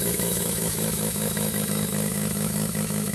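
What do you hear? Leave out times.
Turbocharged engine in a classic Mini with its front end stripped off.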